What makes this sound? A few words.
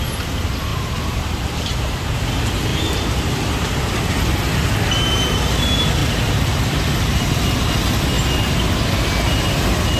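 cleaver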